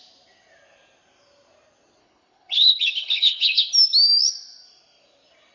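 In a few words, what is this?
magpie-robin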